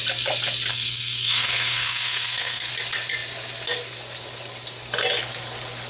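Beaten eggs sizzling as they are poured into a hot wok of melted butter and oil, the sizzle swelling about one and a half seconds in. Before that come quick rhythmic clinks of the eggs being stirred in a metal bowl, then a few scrapes as the bowl is emptied, and a sharp knock near the end.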